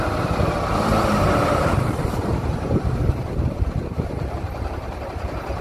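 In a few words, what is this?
truck engine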